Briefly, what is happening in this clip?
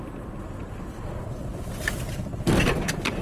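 Car collision picked up by a dash-cam microphone: steady road noise.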